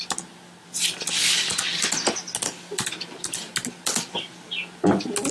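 Typing on a computer keyboard: a run of irregular key clicks as a line of text is entered, with a soft thump near the end.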